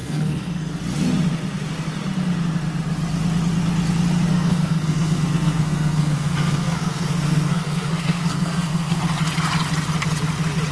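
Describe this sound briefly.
Jeep Wrangler YJ on 35-inch tyres driving off-road through mud, its engine running at a steady low pitch with a sharp knock or two.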